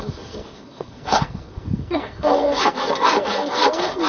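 Hand saw cutting through a timber board, with even back-and-forth strokes about three to four a second starting about two and a half seconds in. A single sharp knock comes just before the sawing.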